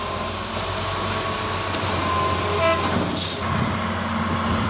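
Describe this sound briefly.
Heavy Hitachi hydraulic excavators running steadily while digging and loading sand: a continuous diesel engine hum with a steady high whine over it.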